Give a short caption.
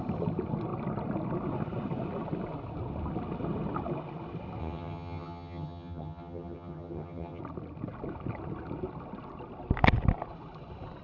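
Scuba diver breathing through a regulator, heard through an underwater camera housing.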